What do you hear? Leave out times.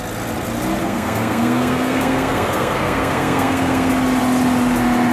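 A car engine running in first gear drives a studded winter tire through a reversed rear axle, spinning the wheel up to about 650 rpm.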